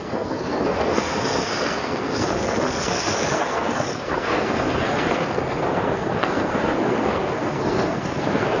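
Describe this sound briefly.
Wind rushing over the microphone of a camera moving downhill on a groomed ski slope, mixed with the hiss and scrape of edges sliding on packed snow.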